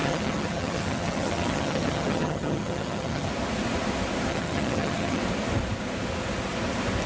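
Wind buffeting the camcorder microphone in gusts over the steady rush of surf breaking on the beach.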